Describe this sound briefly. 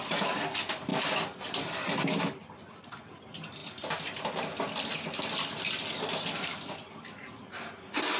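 Stainless steel plates and utensils clanking as dishes are washed and stacked at a kitchen sink, with running water between the clatters.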